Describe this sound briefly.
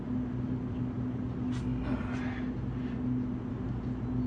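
Steady low mechanical hum at a constant pitch, unchanging throughout.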